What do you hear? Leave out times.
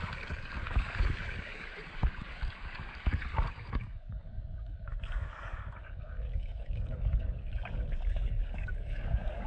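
Creek water gurgling and sloshing right at the microphone, with an irregular low rumbling and scattered small knocks.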